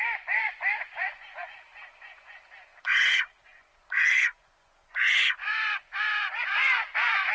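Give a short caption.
Mallard ducklings peeping rapidly and continuously, high-pitched and repeated.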